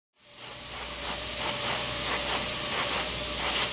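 A steady hiss that fades in within the first second and then holds, with a faint thin steady tone under it.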